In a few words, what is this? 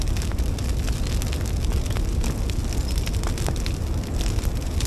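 fire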